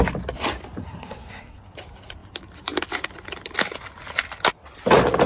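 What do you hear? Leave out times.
Screws rattling in clear plastic boxes as they are handled.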